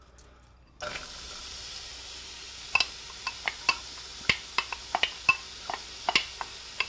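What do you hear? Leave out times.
Chopped onion dropped into hot olive oil in a stockpot.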